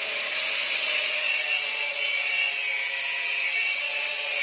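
Angle grinder cutting through metal pipe: a steady, high grinding hiss over the even whine of the motor.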